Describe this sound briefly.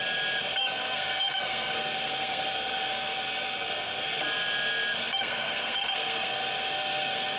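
IBM PS/2 Model 30 hard drive running a diagnostic seek test.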